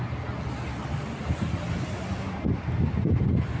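Steady traffic noise from a busy city street, with a few gusts of wind buffeting the microphone about three seconds in.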